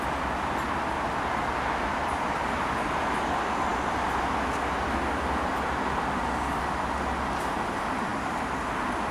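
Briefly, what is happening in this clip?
Class 201 diesel-electric locomotive of the Enterprise train running steadily while standing at a platform.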